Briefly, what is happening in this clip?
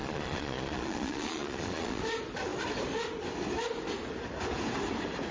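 Canadian National mixed freight train rolling past at speed: a steady rumble of steel wheels on rail with rapid clicks as the wheels cross rail joints.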